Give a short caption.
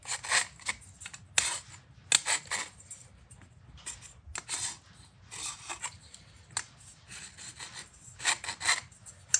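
Tip of a Starrett dial caliper's jaw scribing a line through red marking fluid on a steel colander ring: a run of short, irregular metal-on-metal scratching strokes as it is worked around the rim.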